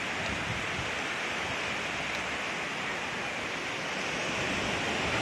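Ocean surf washing up a sandy beach: a steady rushing hiss of breaking and receding waves, growing a little louder near the end.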